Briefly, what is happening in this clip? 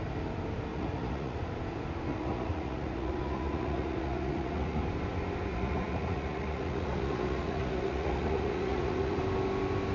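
Seibu 2000 series electric commuter train heard from inside the car, its traction motor and gear whine rising slowly in pitch and growing louder as the train gathers speed, over the rumble of the running gear.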